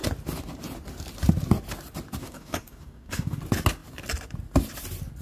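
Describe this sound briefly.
Cardboard shipping case being opened and handled: packing tape and flaps pulled and torn.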